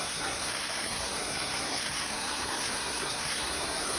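Steady rush of water from an artificial waterfall pouring into a pond.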